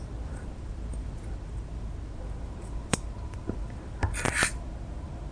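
Small plastic connector handling: a sharp click about three seconds in, then a brief scraping rustle about a second later, as a JST battery lead is pushed into its socket on the LED power adapter board.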